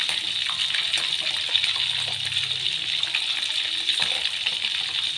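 Oil sizzling steadily in a frying pan, a continuous hiss scattered with small crackles.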